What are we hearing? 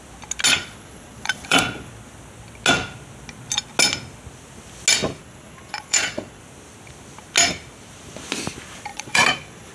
Sound effects > Objects / House appliances
wrench impacts
Hitting an object with a pipe wrench. Recorded with my phone.
clang, clank, impact, metal, metallic, pipe-wrench, tool, tools, wrench